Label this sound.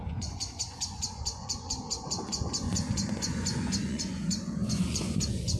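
bird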